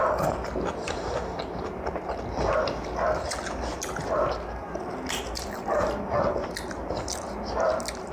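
Close-up eating with the hand: chewing a mouthful of rice and dal with wet mouth sounds and scattered smacks, and fingers mixing rice on the plate.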